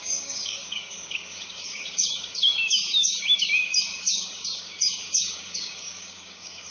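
Birdsong: a run of quick, high chirps that slide downward in pitch, coming in a rapid string that is loudest and densest from about two to five and a half seconds in.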